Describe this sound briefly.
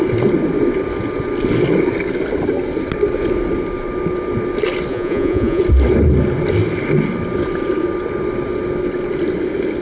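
Muffled underwater sound picked up by a GoPro in its waterproof housing.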